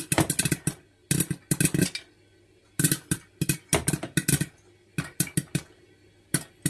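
Popcorn popping in a lidded stainless steel pot: sharp, irregular pops coming in quick clusters with short lulls between them.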